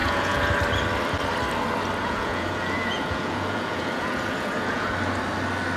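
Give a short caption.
Electric radio-controlled model fishing boat running across the water: the steady sound of its motor and bow wash.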